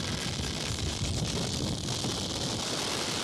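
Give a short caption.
Wind buffeting the microphone over the steady rush of engines and tyres as high-powered cars pass at speed.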